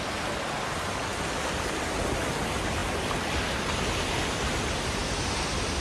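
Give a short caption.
Surf breaking and churning over rocks: a steady, even rush of white water.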